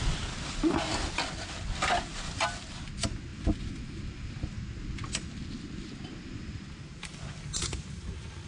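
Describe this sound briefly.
Small tinder fire crackling in a brick smoker's firebox: scattered sharp pops and snaps at irregular intervals.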